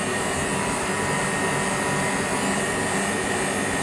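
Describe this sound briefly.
Electric vacuum pump running with a steady hiss and hum, pumping down the home-made cathode ray tube.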